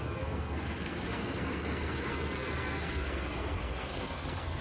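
A steady low mechanical rumble, like an engine idling nearby, with one sharp knock right at the start.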